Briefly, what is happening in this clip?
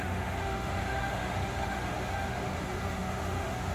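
Heavy diesel farm machinery (the tractor and the rice combine harvester) running steadily, a deep engine rumble with a steady whine on top.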